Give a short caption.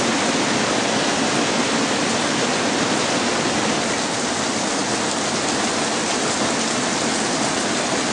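Heavy rain pouring down on tree and shrub foliage, a loud steady hiss.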